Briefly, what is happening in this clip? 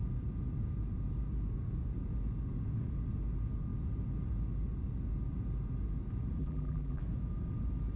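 Jet airliner cabin noise heard from a window seat by the wing on descent: a steady low rumble of engines and airflow, with a faint steady whine of the engines over it.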